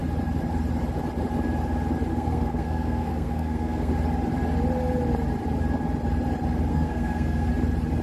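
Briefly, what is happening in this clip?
Open tour boat's engine running steadily: a low hum with a steady higher whine over it.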